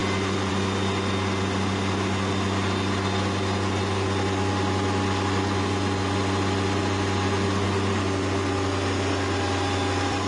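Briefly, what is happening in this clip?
Bobcat MT52 mini track loader's engine running steadily while it powers a hydraulic drive head installing a helical pile, with a higher tone that comes and goes.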